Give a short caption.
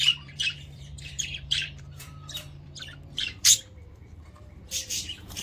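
Budgerigars chirping.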